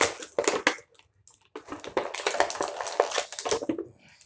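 Clear plastic blister packaging crinkling and crackling as it is handled, in two spells separated by a short pause, then dying away shortly before the end.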